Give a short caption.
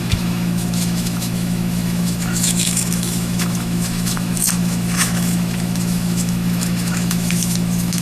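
Paper wrapper of a packet of Wrigley's P.K. chewing gum being handled and torn open: faint scattered crinkling, small tears and clicks in short clusters. A steady low hum runs underneath.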